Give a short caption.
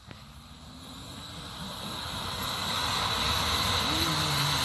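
Toyota Land Cruiser 100's 4.2-litre diesel engine revving hard as its tyres spin in deep snow, with a loud hiss of snow and slush flung from the wheels.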